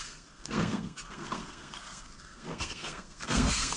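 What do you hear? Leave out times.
A cloth rubbing wood wax into an oak chopping board by hand, in repeated back-and-forth strokes that give a soft swishing, with a couple of light knocks.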